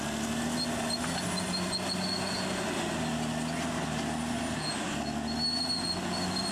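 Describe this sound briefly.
Caterpillar D6R XL bulldozer's diesel engine working hard as the dozer pushes brush and logs, its pitch sagging and recovering several times as the load comes on and eases. A high whine comes and goes over the engine.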